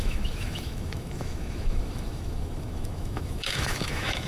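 Wading in shallow, brushy water: a low rumble with faint sloshing and twig ticks, then a louder burst of splashing about three seconds in.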